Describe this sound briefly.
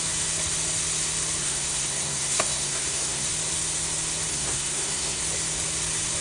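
Chopped smoky bacon, onion and red and green peppers sizzling steadily in an open Ridge Monkey pan over a gas flame.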